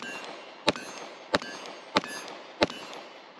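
Sig Sauer P365XL 9mm striker-fired pistol firing a steady string of seven shots, about one every two-thirds of a second. The last shot comes about three and a half seconds in.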